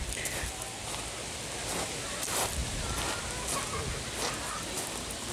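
Outdoor ambience: a steady hiss, with faint voices of people talking in the background and wind rumbling on the microphone at the start.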